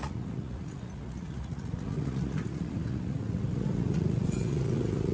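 A low, steady engine-like hum that swells louder about four seconds in.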